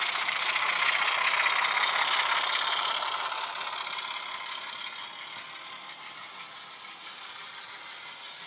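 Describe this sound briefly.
Model Class 25 diesel locomotive's DCC sound decoder playing a diesel engine sound through two EM1 speaker drivers, the engine note slowly shifting in pitch, with the model's wheels and mechanism rattling on the track.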